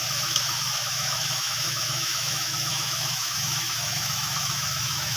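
John Deere tractor's diesel engine running steadily under load while its rear rotary tiller churns through a flooded, muddy field, with water sloshing. It grows a little louder near the end as the tractor comes closer.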